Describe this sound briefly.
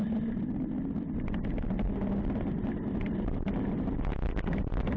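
Wind buffeting the microphone and tyre noise from a mountain bike riding on a paved road, heard on an action camera.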